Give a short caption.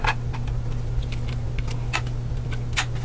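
Light, irregular clicks and taps of a TV main circuit board and its plastic parts being handled and seated onto locating pins in the TV's metal back panel.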